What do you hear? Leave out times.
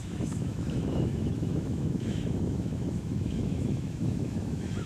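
Wind buffeting the camera's microphone: a loud low rumble that rises and falls with the gusts.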